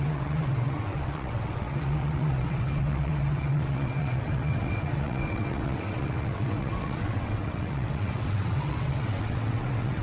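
Steady low mechanical hum with even background noise, keeping the same level throughout.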